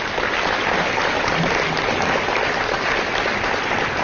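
A large audience applauding, many hands clapping in a steady, dense patter.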